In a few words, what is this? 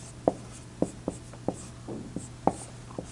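marker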